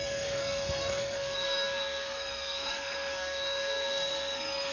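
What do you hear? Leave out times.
Farasla cordless handheld car vacuum running with its crevice nozzle, a steady high motor whine, with the nozzle rubbing and scraping over seat fabric and the rubber floor mat now and then.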